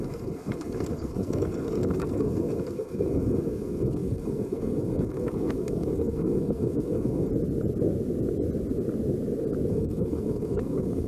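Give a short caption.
Wind buffeting the microphone of a handlebar camera on a mountain bike riding fast, with the rumble of the tyres over grass.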